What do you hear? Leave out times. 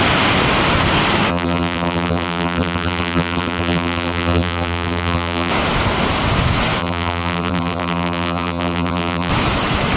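Sea surf breaking and washing over rocks.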